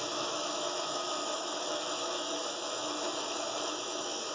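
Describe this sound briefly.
Electric floor buffer running steadily, its motor and pad droning without a break as it takes old finish off a floor.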